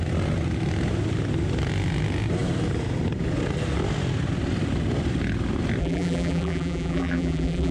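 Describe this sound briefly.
Dirt bike engine running while riding along a trail, at a fairly steady level with no big revs.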